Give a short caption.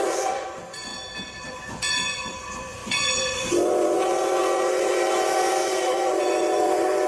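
Steam locomotive's chime whistle, several tones at once: a short blast.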